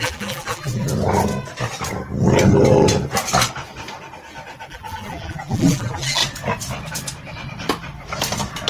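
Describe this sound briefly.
Cane Corso dog panting.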